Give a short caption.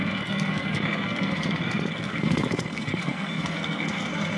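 Longboard wheels rolling over pavement, a steady rumble with frequent short knocks.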